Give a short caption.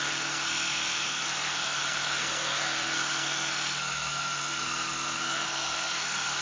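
Belt grinder's motor running steadily with a polishing-wheel attachment on its shaft, a knife blade being pressed against the wheel for sharpening and polishing. A rubbing hiss comes and goes over the steady hum as the blade touches the wheel.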